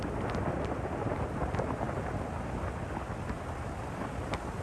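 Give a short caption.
Steady low rumble of a car driving on the highway: tyre and road noise with wind, heard from inside the car.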